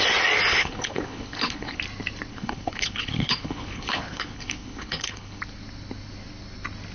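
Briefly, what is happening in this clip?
A ceramic spoon scooping mapo tofu and rice from a porcelain bowl.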